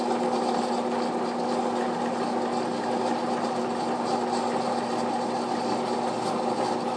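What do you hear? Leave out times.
Central Machinery 12-speed drill press running steadily with an end mill cutting into soft aluminum channel: a constant motor hum under the rough noise of the cut. The bit wobbles as it cuts, which makes the hole oversized.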